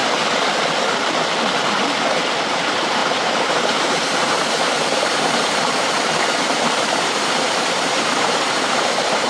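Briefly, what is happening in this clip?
Steady rushing of flowing water, like a stream.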